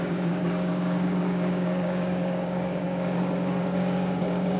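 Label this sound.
race car engine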